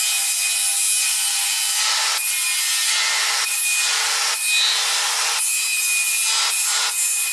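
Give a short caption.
Electric circular saw running at full speed, its blade dragged sideways along the edge of a wooden cabinet base to shave it down; really loud.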